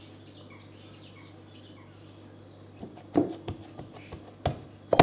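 Hands working wet scone dough in a plastic mixing bowl: a few sharp knocks and clicks of hands and bowl from about three seconds in, the loudest near the end. Before that, only a low steady hum and a few faint high chirps.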